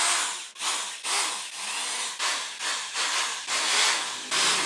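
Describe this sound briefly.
Screwdriver turning rusted spoke nipples in a steel bicycle wheel rim: rapid grating and squeaking of metal on metal.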